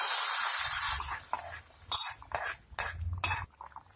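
Fenugreek seeds fried in hot coconut oil tipped from a kadai into boiling rice in a pressure cooker: a loud sizzling hiss for about a second and a half, then a metal spoon scraping and clinking against the pans as the seasoning is stirred in.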